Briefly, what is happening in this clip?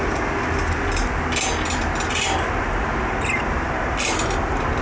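Steady low hum and hiss, broken by a few short, sharp high-pitched sounds.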